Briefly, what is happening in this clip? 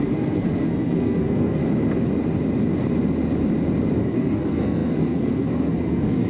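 Boeing 737-800's CFM56 jet engines and airflow heard inside the passenger cabin during the climb after takeoff: a steady deep rushing drone with a faint, thin high tone running above it.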